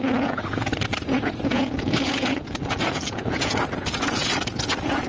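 Honda Twister motorcycle's single-cylinder four-stroke engine running as the bike is ridden along a street, with wind buffeting the microphone in quick gusts. The engine is pulling freely now that a local-made air filter, which kept it from going past 20–30 km/h at full throttle, has been replaced with an original one.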